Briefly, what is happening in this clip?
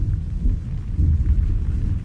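Wind buffeting the microphone.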